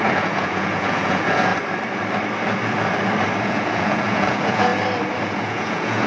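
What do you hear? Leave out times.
Electric countertop blender running steadily at speed, liquidising raw green mango with water into juice.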